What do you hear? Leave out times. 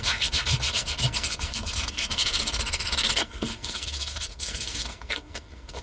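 Hand wet-sanding: 1200-grit abrasive paper with water rubbed back and forth in short strokes over the primed thin sheet-metal parts of a 1940s bicycle lamp.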